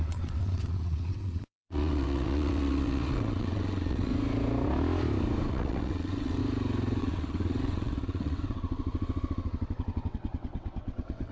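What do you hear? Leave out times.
Enduro motorcycle engine running while being ridden.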